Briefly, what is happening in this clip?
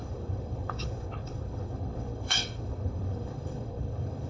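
Close-up chewing with a fork clicking against a ceramic plate about a dozen times.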